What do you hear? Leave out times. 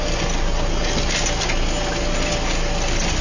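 Tractor engine running steadily under load, pulling a 34-year-old Kverneland moldboard plow through stony soil, with irregular scraping and clinking of stones against the plow bottoms.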